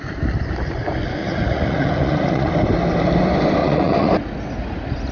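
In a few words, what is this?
vehicle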